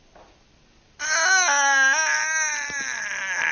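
A loud, high-pitched wailing cry, like a crying baby, starts about a second in and carries on, wavering and slowly falling in pitch.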